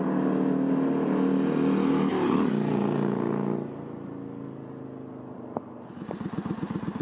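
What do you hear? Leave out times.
Yamaha XV750 Virago motorcycle's V-twin engine, revving up and dropping sharply in pitch several times.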